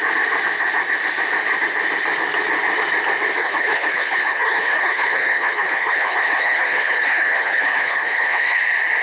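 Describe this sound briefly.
Narrow-gauge Denver & Rio Grande 2-8-0 steam locomotive No. 315 passing with a freight train of gondolas and flatcars. Steady hiss of steam and the noise of the train going by, without letup.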